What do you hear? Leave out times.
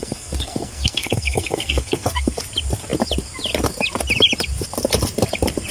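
Young Rhode Island Red chicks peeping over and over in short, high, falling calls, amid tapping and scuffling on cardboard.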